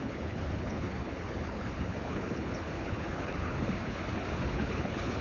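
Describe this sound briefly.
Range Rover Sport wading through a shallow river toward the microphone: engine and water noise grow slowly louder as it comes closer, with wind rumbling on the microphone.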